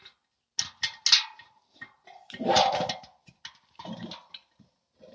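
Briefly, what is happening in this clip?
Clicks, knocks and short scrapes of a satellite dish's steel mounting bracket and bolts being handled and fitted.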